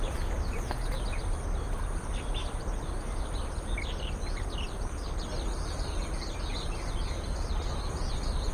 Stream sound, Beside the river embankment, Facing the village, Insect cry, Bird cry, Shotgun sound, Dog barking, Chicken crowing